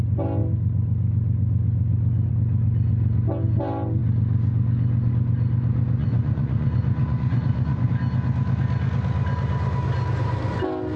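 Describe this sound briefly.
BNSF ES44C4 diesel locomotive's GE V12 engine running under power, its low rumble building steadily as it approaches and passes.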